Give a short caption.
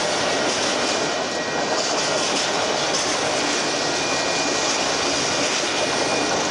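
Freight train of autorack cars rolling past: a steady, loud rumble and rattle of steel wheels on rail, with a faint thin squeal of the wheels running through it.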